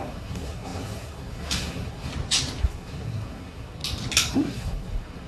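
Room noise over a steady low hum, with a few brief rustles and knocks, the sharpest about one and a half, two and four seconds in.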